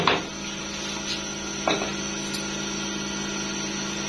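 Wooden spatula stirring nihari in an aluminium pot, with a few knocks and scrapes against the pot just after the start and again about two seconds in. A steady mechanical hum runs underneath.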